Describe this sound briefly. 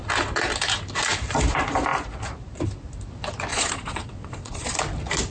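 Hands handling a stack of card postcards and a clear plastic wrapper: soft, intermittent rustling and scraping, with a few short tearing-like rasps.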